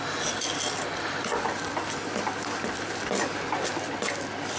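Metal palette knife stirring soft scone dough in a glass mixing bowl, knocking and clinking against the glass in irregular taps, the loudest about three seconds in. The milk is being worked into the rubbed-in flour to bring the dough together.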